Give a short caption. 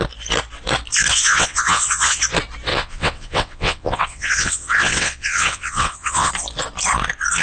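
Chunks of freezer frost being bitten and chewed, a continuous run of crisp crunches, bite after bite.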